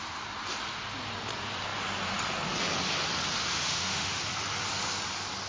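Road traffic: tyre hiss from passing cars, swelling about halfway through, over a steady low hum.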